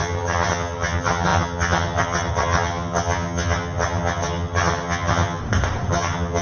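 A rapid, irregular run of sharp cracks, several a second, over a steady low rumble.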